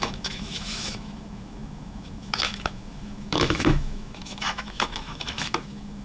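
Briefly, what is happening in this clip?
Cardboard box set and its contents being handled on a wooden table: stiff card sleeves, booklets and box parts slid, lifted and set down, with scattered knocks and paper rustling.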